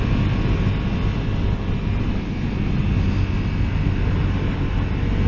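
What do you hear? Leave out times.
Motorcycle engine running at road speed under heavy wind rush on the microphone.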